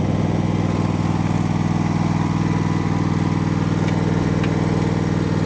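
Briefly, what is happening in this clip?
Lawn tractor's small gasoline engine running steadily.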